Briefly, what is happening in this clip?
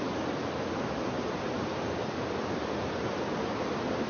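Steady, unbroken rushing of water, like a swollen river in flood.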